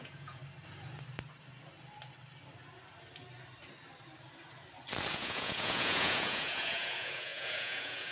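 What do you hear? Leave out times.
Vegetable stock poured into hot oil tempering in a metal pot.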